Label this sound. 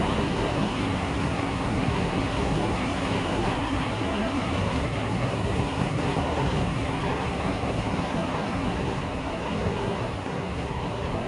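wind noise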